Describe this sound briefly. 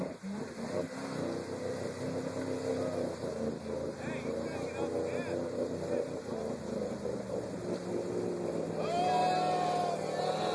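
Chevy Blazer engine revving in repeated rising surges as it labours through deep, sticky creek mud and water.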